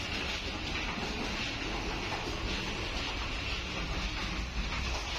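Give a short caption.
Steady running noise of a moving passenger train heard from inside the coach: a constant low rumble with a steady hiss over it.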